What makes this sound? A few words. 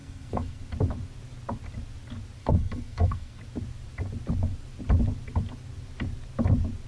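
kayak hull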